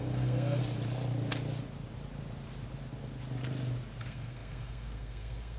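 An engine running at a steady pitch, a low hum that is loudest for the first two seconds and fades after about four; a sharp click about one and a half seconds in.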